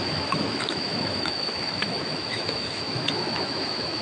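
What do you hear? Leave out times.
Steady rush of a fast-flowing river, with a high steady whine running over it and a few scattered small clicks.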